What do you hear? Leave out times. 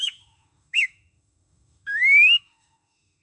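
Horsfield's babbler (pelanduk semak) singing.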